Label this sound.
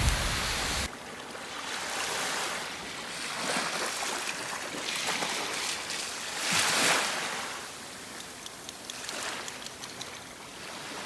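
ocean waves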